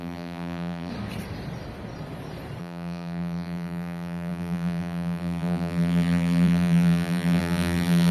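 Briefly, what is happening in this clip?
A car driving along the street, its engine hum and tyre noise growing steadily louder as it comes close.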